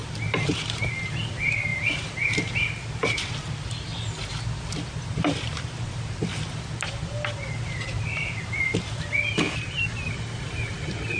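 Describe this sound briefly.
Wooden salad servers knocking and scraping against a turned wooden bowl as a leafy salad is tossed, in scattered sharp clicks.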